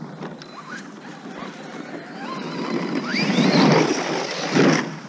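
Electric motor of a hobby-grade RC monster truck whining as it drives across snow, its pitch rising as it speeds up a few seconds in. Two louder bursts of noise follow around four and five seconds in.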